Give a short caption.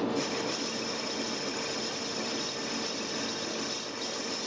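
Metal lathe starting up and turning a Tufnol (phenolic fibre laminate) gear blank between centres. After a couple of knocks and the steady hum of the lathe's drive.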